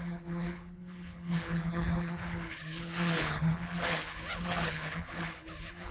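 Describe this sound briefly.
Small electric RC helicopter, a Goosky S2 on a 3D-printed airframe, flying fast. Its motors and rotors make a buzzing whine whose pitch swings up and down over and over as it swoops past.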